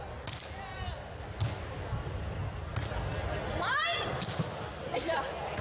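Beach volleyball rally: sharp slaps of hands on the ball, first the serve and then a pass and a set roughly a second apart, with more hits near the end. A player's rising shout comes about three and a half seconds in.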